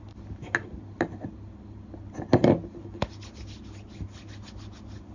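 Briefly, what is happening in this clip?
A plastic ice-cube tray knocks and slides as it is pushed into a freezer compartment, over the refrigerator's steady hum. After a short break come scattered small plastic clicks, taps and rubbing as a round two-part plastic case is opened and handled on a desk, over a low steady hum.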